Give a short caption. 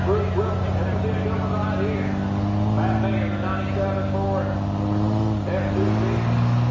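Two diesel pickup trucks at a drag strip start line, one a 2005 Dodge Ram 2500 with the 5.9 Cummins. Their engines run at held revs while staging, stepping up and down in pitch.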